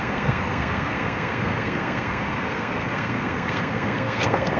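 Steady outdoor background noise, an even hiss, with a few faint clicks or taps in the last two seconds and a faint steady hum joining about three and a half seconds in.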